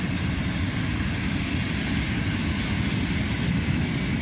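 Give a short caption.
A long train of empty covered cement hopper wagons rolling steadily past on the track: a continuous rumble of steel wheels on rail.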